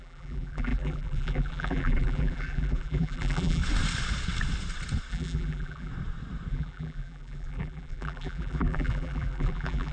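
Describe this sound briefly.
Kayak running a shallow riffle: river water rushing and splashing against the hull and paddle, with wind rumbling on the microphone.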